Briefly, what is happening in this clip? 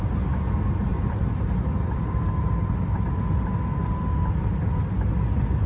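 Cabin noise of the four-motor Rimac Nevera electric hypercar at motorway speed: a steady low tyre and road rumble with a faint high whine.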